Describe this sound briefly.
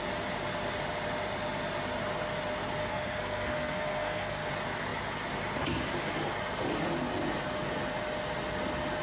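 Canister vacuum cleaner running steadily over a wooden floor, its motor giving a constant whine under the rush of air.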